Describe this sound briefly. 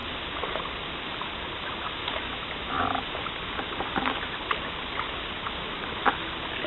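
Kayak paddling on calm dock water: irregular small splashes and drips from the paddle and water against the hull, over a steady background hiss.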